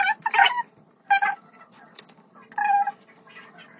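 Three short high-pitched cries, a longer one at the start and two briefer ones later, from an animal or voice that cannot be seen.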